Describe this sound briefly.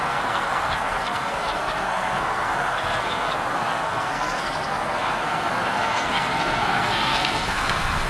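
Bald eagle nest ambience: a steady rushing noise with faint, short high peeps scattered through it, heard while an adult feeds a young eaglet.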